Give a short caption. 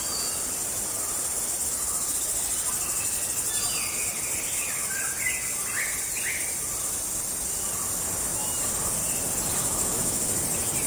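Jungle ambience: a steady, high-pitched insect chorus, with short descending bird calls scattered over it and a soft regular pulsing call beneath.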